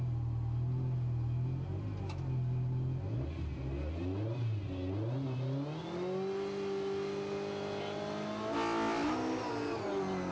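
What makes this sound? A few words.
car engine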